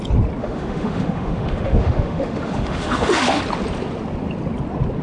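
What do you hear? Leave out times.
Shallow river water sloshing and gurgling around a landing net held in the current, with an American shad splashing in the net.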